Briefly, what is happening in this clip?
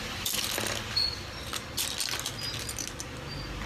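Small plastic building bricks clicking and clattering against each other as hands sort through a loose pile, in two clusters of sharp clicks.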